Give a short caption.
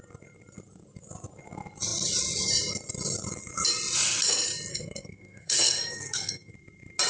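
Steel ladle clinking and scraping against a stainless steel kadhai in a series of separate knocks.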